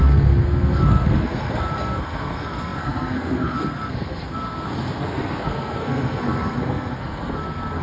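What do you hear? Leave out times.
Fire truck backing up with its backup alarm beeping steadily over the running diesel engine.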